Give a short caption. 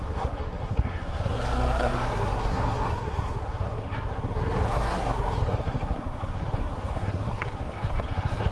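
KTM 250 Adventure's single-cylinder engine running steadily under way on an off-road trail, heard through a helmet-mounted camera with a haze of wind and riding noise. Two brief louder rushes of noise come late on.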